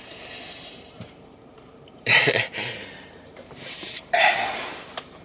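Two short, breathy vocal sounds from a person, without words, about two and a half and four and a half seconds in, over a quiet steady hiss.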